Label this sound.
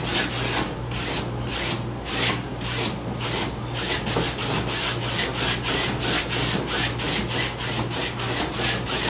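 paintbrush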